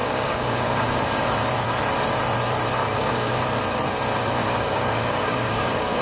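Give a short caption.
1967 Ski-Doo Olympique's 250 cc single-cylinder two-stroke engine running steadily as the snowmobile travels along the trail.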